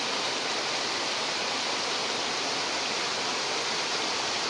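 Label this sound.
river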